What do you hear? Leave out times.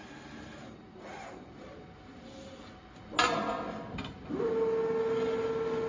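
CNC panel bender (flexible folding centre) for sheet-metal sink making running a cycle.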